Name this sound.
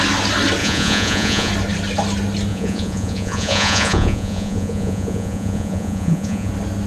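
toilet cistern water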